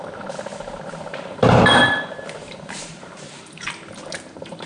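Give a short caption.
Apple vinegar poured from a glass measuring jug into a large stainless-steel pot of chopped vegetables, a steady splashing pour.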